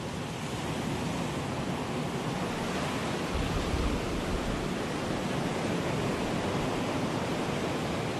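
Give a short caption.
Ocean surf breaking and washing over a rocky shore: a steady rushing wash.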